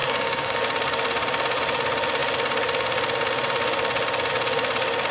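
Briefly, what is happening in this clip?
Film projector running steadily: an even mechanical whir with a constant whine and a faint, rapid ticking of the film transport.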